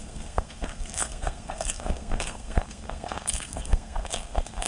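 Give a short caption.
Close-miked chewing and biting of spicy mutton curry and rice eaten by hand: an uneven, continuous run of many small sharp wet clicks, with a faint steady hum underneath.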